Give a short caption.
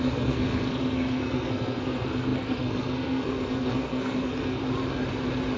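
Electric countertop blender running steadily with a constant motor hum.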